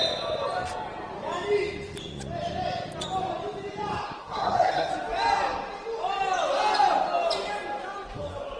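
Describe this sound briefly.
A handball being bounced on a wooden indoor court during live play, with sharp impacts and voices calling out, all reverberating in a large sports hall.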